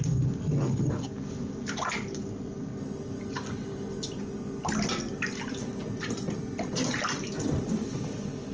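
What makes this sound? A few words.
knife sharpening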